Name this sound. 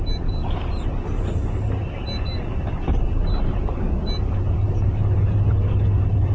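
outboard motor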